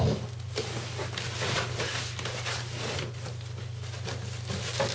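Plastic wrapping and cardboard packing rustling and crinkling as a boxed flat-screen TV is handled and pulled out, with a sharper knock near the start and another near the end.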